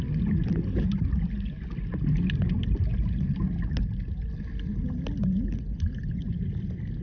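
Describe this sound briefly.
Muffled underwater sound from a camera held below the surface: a low rumble of moving water with scattered sharp clicks and crackles, over a faint steady higher tone.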